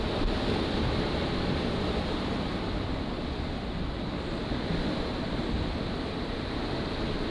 梅石村, Nangan Township - sound of the waves
sound of the waves, small village
福建省 (Fujian), Mainland - Taiwan Border